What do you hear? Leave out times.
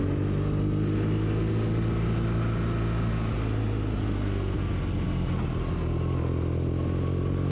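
2014 BMW R nineT's air/oil-cooled boxer twin running on the move.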